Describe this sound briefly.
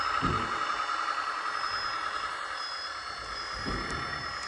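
Hydraulic pump of an RC hydraulic backhoe loader (LESU Volvo BL71 model) whining steadily, growing louder and easing off in long stretches as the backhoe arm is worked through its dig, with a few dull knocks.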